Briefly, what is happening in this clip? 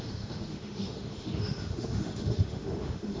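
A narrow-gauge steam locomotive approaching slowly in the distance, a low rumble that grows slightly louder, with birds chirping throughout.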